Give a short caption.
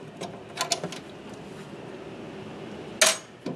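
Hands working a retaining clip and the plastic fittings of a boiler's domestic mixing valve: a scattering of light clicks and knocks.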